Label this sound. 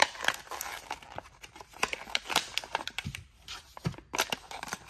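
packaging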